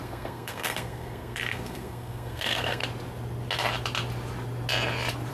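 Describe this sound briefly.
Small 3D-printed plastic parts being handled and set down on a wooden tabletop.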